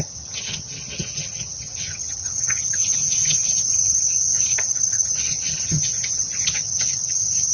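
A cat eating from a shallow dish: small wet chewing and licking clicks, with a few soft knocks of the dish, about a quarter second, a second and a quarter, and six seconds in, over a steady high hiss.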